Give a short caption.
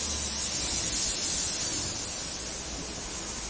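Steady hiss with a faint, uneven low rumble and no distinct events.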